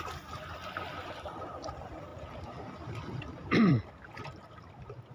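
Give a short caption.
Seawater lapping and trickling among shoreline rocks.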